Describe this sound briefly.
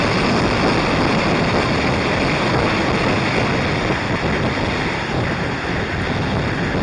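Wind rushing over the microphone of a camera held out beside a moving motorcycle.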